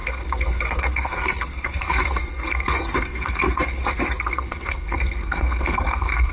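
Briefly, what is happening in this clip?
Wind rumbling on the microphone of a camera mounted on a sailing dinghy's mast, over water noise, with scattered sharp knocks from the boat's rigging and hull.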